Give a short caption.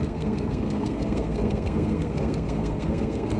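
Steam tractor working as a cable ploughing engine, running steadily as it winds in the wire rope that hauls the plough across the field: a loud, even mechanical rumble with a fast regular clatter.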